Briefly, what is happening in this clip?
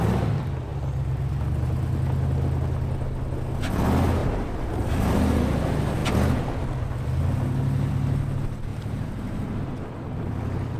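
Large custom off-road wrecker's engine running through Flowmaster HP2 mufflers as the truck is driven slowly across a gravel yard, the engine note swelling and shifting a few times.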